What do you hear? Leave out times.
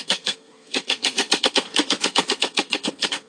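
A chef's knife chopping bitter melon on a wooden cutting board. It starts with scattered scrapes and taps of a spoon hollowing out the seeds.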